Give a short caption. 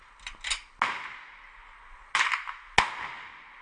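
A VZ-58 Sporter 7.62x39mm short-barrel rifle firing semi-automatic shots at an uneven pace, about twenty in all, sometimes two in quick succession. Each shot is a sharp crack with a short echo, heard through a GoPro camera's microphone, so it sounds thin with little bass.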